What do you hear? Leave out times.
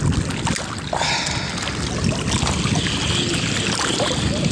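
Small waves lapping and sloshing against shoreline rocks, with wind on the microphone and a few light clicks from handling the spinning rod and reel.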